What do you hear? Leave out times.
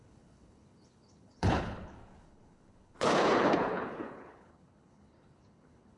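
Double-bang firecracker (erti jiao) going off: a loud bang as it launches.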